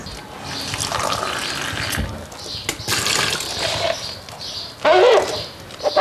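Dish washing at a kitchen sink: a soapy sponge scrubbing a ceramic mug with water trickling. Near the end come two short, loud squeaks, the louder of the two about a second and a half before the first ends... the second right at the end.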